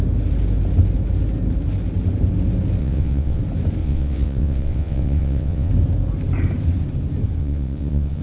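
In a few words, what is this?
road noise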